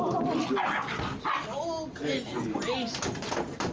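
Several puppies making short, high, bending calls as they play, heard over people's voices.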